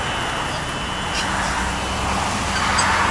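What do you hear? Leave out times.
Nanday parakeets (black-hooded parakeets) giving short, harsh squawks.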